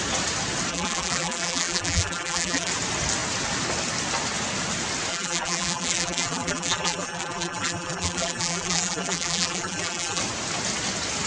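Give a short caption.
Steady, even hiss of heavy rain.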